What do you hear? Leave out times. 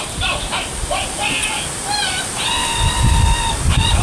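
High-pitched animal calls in the background: a few short calls.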